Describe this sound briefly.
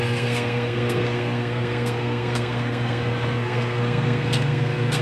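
A steady low mechanical hum with a few fixed tones throughout, with faint scattered clicks and taps of fingers picking food from a ceramic plate.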